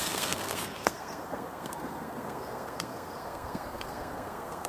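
Wood campfire crackling with occasional sharp pops, the clearest about a second in, over a brief rush of noise under half a second in. A small bird chirps in runs of short high notes in the background.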